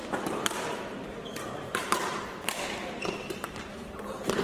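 Badminton rackets striking shuttlecocks in a large sports hall: sharp, irregular cracks from several courts at once, with a few short squeaks of shoes on the court floor.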